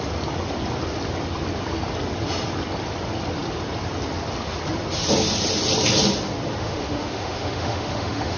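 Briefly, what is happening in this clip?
A pan of chicken curry simmering on the stove, a steady bubbling hiss.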